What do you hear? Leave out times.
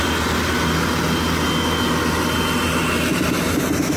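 Diesel engines of heavy construction machinery running, heard in several takes that change abruptly from one to the next.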